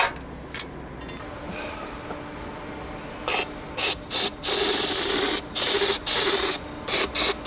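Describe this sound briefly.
Powder-coating spray gun hissing in bursts that start and stop many times, over a steady high tone.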